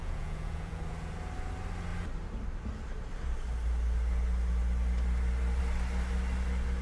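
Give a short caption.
Truck engine running steadily under way, heard from the cab as a low rumble.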